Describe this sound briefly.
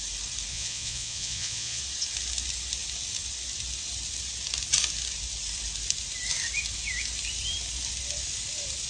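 Meat skewers in a wire grilling basket sizzling over embers: a steady soft hiss with a few sharp pops scattered through it.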